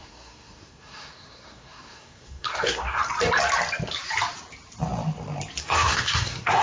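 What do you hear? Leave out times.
Water splashing and sloshing in a bathtub around a wet pug, in irregular bursts with short quiet gaps.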